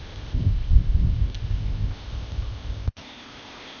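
Wind buffeting the microphone: a loud, gusty low rumble that cuts off abruptly about two and a half seconds in, leaving only a faint background hiss.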